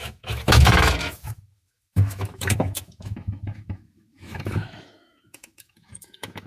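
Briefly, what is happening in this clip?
Wooden cabinet doors and their latches being handled, opened and shut, giving bursts of thunks, knocks and clicks with short silences between.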